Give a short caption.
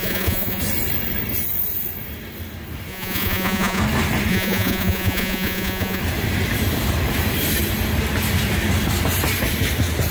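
Freight train of open-top coal cars rolling past at close range: a steady din of steel wheels running on the rails.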